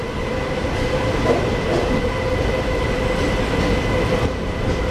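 Indian Railways express train running, heard from its coach by the doorway: a steady rumble of wheels on the track, with a steady humming tone over it.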